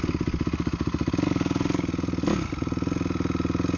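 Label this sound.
motorcycle engine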